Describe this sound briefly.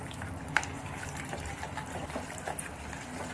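Chopsticks stirring wet minced pork filling, loosened with starch and water, in a glass bowl: a soft wet squishing, with a few sharp taps of the chopsticks against the glass.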